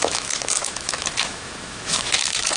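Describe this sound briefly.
Plastic sleeves on booster packs crinkling and clicking as the packs are flipped through by hand in a cardboard box.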